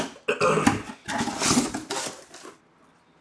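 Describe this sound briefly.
Cardboard boxes and packaging being handled: a run of knocks, taps and scrapes.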